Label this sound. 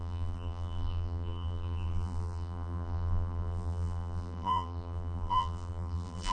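interval timer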